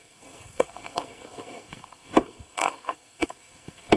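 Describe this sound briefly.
Axe chopping into a wooden log.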